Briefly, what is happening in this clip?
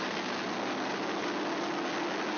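Drag-racing 440 cubic-inch Mopar big-block V8 with a 600-lift roller cam, running extremely loud.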